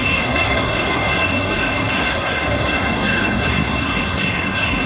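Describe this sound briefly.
Double-stack intermodal freight train rolling steadily past, its wheels rumbling and clattering over the rails. A level-crossing bell rings without a break over the top of it, heard as several steady high tones.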